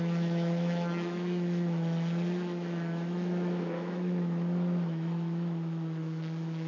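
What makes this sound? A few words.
RC plane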